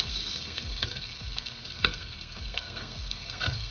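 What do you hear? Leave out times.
Periodical cicada nymphs sizzling as they fry in butter and garlic in a non-stick frying pan, with a metal spoon tapping and scraping against the pan as they are stirred.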